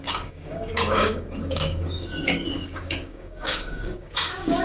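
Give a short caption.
Close-miked eating sounds: wet chewing and mouth smacks in many short sharp clicks, with a puri being torn and mashed into egg curry by hand.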